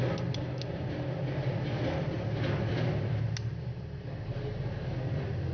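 Steady low background rumble, with a few sharp light clicks as the plastic frame and parts of a Nokia 206 are pressed and snapped together by hand: three quick clicks under a second in, another at about three and a half seconds.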